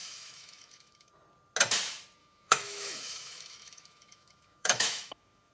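FOSS grain analyser running a moisture test on a grain sample: grain rattles and hisses as it falls through the machine, with several sharp mechanical clacks, three of them close together near the end, over a faint steady whine.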